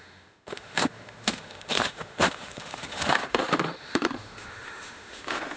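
Packing tape being sliced with a knife and ripped off a cardboard parcel, the cardboard flaps crackling as they are pulled: a quick series of sharp rips and crackles.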